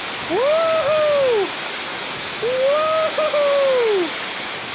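A man whooping twice under a waterfall, two long calls that each rise and then fall in pitch, over the steady rush of the falling water.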